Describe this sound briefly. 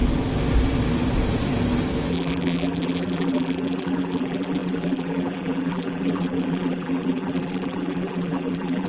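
A steady machine hum from a kitchen appliance or fan.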